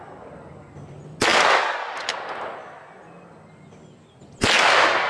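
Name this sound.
rifle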